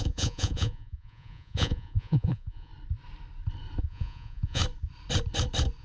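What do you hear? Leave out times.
Airsoft guns firing in quick volleys of sharp cracks.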